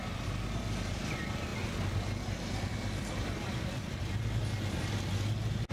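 Steady low rumble of an engine running, with people talking in the background. The sound drops out for an instant about five and a half seconds in.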